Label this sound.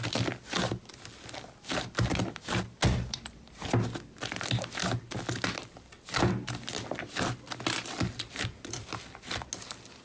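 slime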